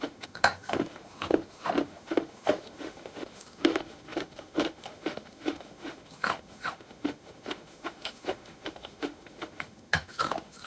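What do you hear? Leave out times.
Close-up biting and chewing of a crumbly white block of clay.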